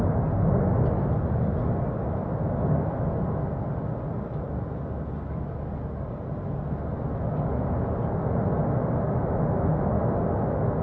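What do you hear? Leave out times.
Cumbre Vieja volcano erupting.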